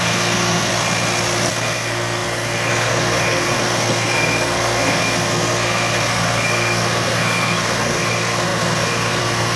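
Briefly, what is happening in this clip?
Yanmar ViO35-5 mini excavator's three-cylinder diesel engine running steadily while its travel alarm repeats a high beep as the machine tracks.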